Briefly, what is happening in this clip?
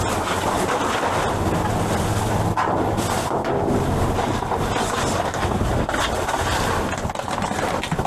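Trash being rummaged through: plastic bags and bottles rustling and crinkling without a break, over a steady low rumble.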